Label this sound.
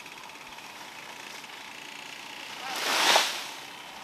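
water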